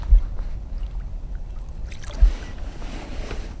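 Water splashing at the side of an inflatable boat as a hooked smallmouth bass is fought alongside to be landed by hand, over a steady low rumble, with a couple of dull thumps. The splashing is strongest in the second half.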